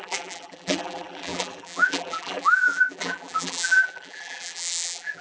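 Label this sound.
whistling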